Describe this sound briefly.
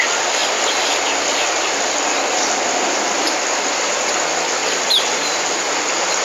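A steady outdoor chorus of insects with birds calling over it in short chirps and slurred notes, ending in a quick run of about eight chirps.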